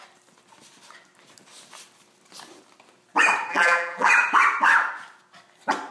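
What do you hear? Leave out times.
Small white fluffy puppy yapping in short outbursts.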